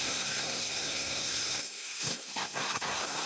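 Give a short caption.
Harbor Freight Bauer 4.5-inch, 8-amp angle grinder cutting into a truck's crossmember to notch it. The trigger is pulled several times.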